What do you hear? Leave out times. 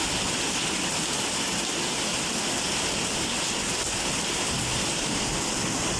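Heavy rain falling steadily, an even hiss.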